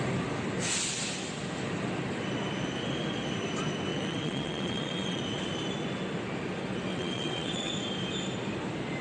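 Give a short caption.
Passenger train coaches rolling slowly along the platform, steel wheels squealing in high tones that come and go over a steady rumble, as the train slows nearly to a stop.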